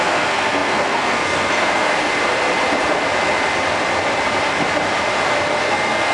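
Interior of a Moscow Metro 81-765/766/767 'Moskva' train car running between stations: a steady rush of running noise with a faint, steady high tone.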